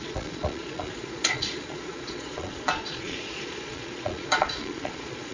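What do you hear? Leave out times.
Onions sizzling in hot oil in a pan, with a utensil stirring them and clicking and scraping against the pan now and then.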